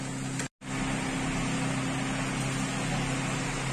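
An electric fan motor running steadily, a low hum under an even rush of air. The sound drops out completely for an instant just under a second in, then carries on unchanged.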